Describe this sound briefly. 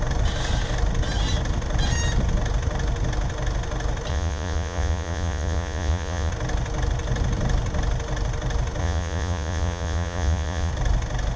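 Tractor diesel engine running steadily at idle.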